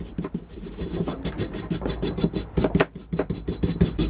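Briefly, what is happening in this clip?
Loose steel parts of old rusty loppers clinking and knocking on a wooden bench as they are handled and set down.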